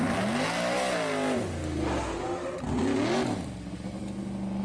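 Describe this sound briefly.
Engine of a motorized firemen's drill rig running hard.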